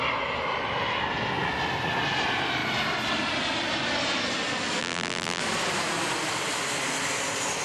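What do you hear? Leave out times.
Boeing 737-800's CFM56-7B jet engines on landing approach, the noise growing steadily louder as the airliner comes in and passes low overhead.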